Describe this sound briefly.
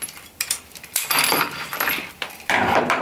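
Metal clinks and rattling from a braided dishwasher supply hose and its fittings being handled.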